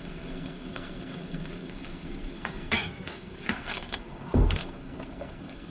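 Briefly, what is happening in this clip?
Oil sizzling steadily in a frying pan.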